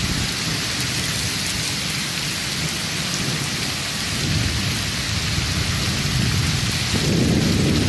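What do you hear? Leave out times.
Heavy rain falling.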